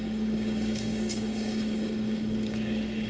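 A ceramic plate knocking against a pot as corn cobs are put off it into soup: a few light clicks, then a sharp knock and a short ringing clatter near the end, over a steady low hum.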